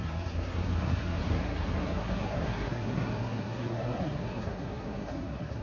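An engine running steadily, a low hum with a few held tones over a noisy rush, slightly loudest about a second in.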